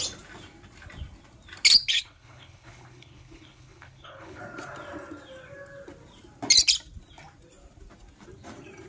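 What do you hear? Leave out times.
Caged lovebirds giving short, sharp chirps.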